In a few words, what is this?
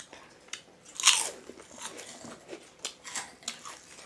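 papad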